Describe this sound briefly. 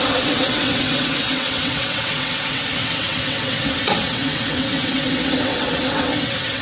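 Homemade PET-bottle sandblasting gun with a venturi nozzle blasting silica sand.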